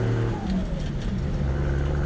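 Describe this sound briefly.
Toyota Landcruiser 79 Series ute's engine heard from inside the cab while driving on a gravel road.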